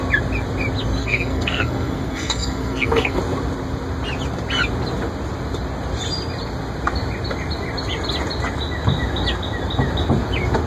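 Young Ameraucana chickens softly peeping and chirping, in short scattered calls, with a few faint ticks among them.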